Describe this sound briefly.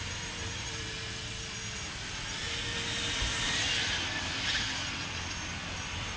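Five-inch FPV quadcopter with 2306 brushless motors spinning doubled-up 8-blade ducted props (64 blades in all) on 4S: a whirring whine that rises and falls with the throttle.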